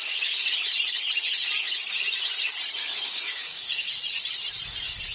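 Budgerigars chattering and chirping together, a steady overlapping twitter of many birds.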